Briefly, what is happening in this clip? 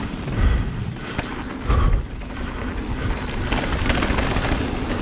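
Mountain bike descending a trail: tyres rolling over dirt and stones, with frequent short knocks and rattles from the bike over bumps. Wind buffets the microphone throughout.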